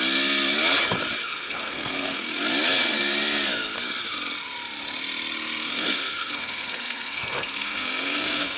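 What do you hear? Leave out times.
Enduro motorcycle engine revving, its pitch rising and falling again and again as the throttle is worked over rough ground.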